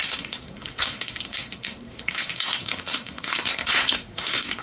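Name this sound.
wrapper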